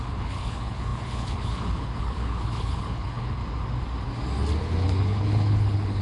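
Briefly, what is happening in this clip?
Heavy construction machinery engines running steadily.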